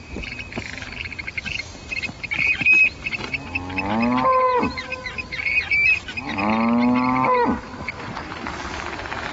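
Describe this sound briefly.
Cattle mooing.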